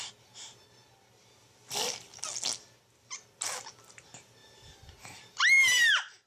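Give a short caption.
Infant vocalising: a few short breathy, giggly sounds.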